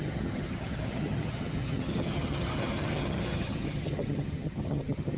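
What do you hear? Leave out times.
Small waves of the Baltic Sea washing up onto a sandy beach and drawing back, with wind buffeting the microphone.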